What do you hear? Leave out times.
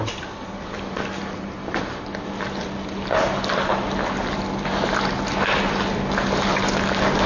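Hand squishing squid pieces through a wet flour batter in a plastic bowl, with small irregular squelches and clicks.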